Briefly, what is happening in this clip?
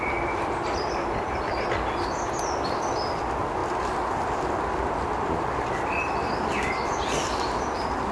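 Breeze rustling through woodland trees, a steady hiss, with wild birds chirping and singing in short phrases throughout.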